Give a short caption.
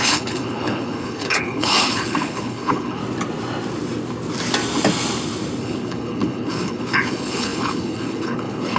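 Fabric rubbing and rustling against a phone's microphone.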